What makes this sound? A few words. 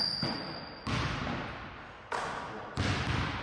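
basketball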